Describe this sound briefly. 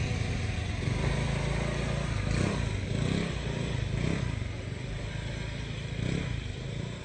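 A vehicle passing by.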